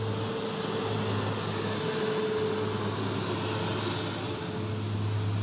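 Tour bus driving past, its engine and tyre noise loud and steady with a constant hum, starting abruptly.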